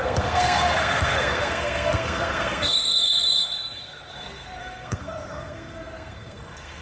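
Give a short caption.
Basketball game sounds in an echoing gym: the ball bouncing on the hardwood floor and indistinct voices of players and spectators.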